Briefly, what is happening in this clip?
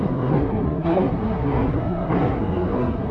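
Running noise inside a JR East E131 series 0 electric train under way between stations: a steady rumble of wheels on rails, with many short knocks from the track.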